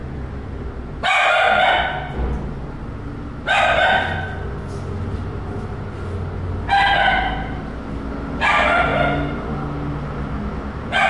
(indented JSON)
{
  "title": "Daren St., Tamsui Dist. - Dog barking",
  "date": "2016-12-23 11:34:00",
  "description": "Inside the apartment, staircase, Dog barking, Traffic sound\nZoom H2n MS+XY",
  "latitude": "25.18",
  "longitude": "121.44",
  "altitude": "45",
  "timezone": "GMT+1"
}